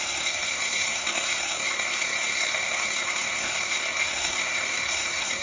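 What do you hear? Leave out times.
A steady, unchanging machine-like hum with constant high-pitched tones running through it; no hammer strikes.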